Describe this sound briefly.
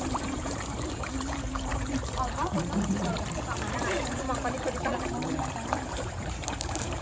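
A dense crowd of pond fish splashing and churning at the surface as they are hand-fed at the water's edge, with people's voices talking nearby.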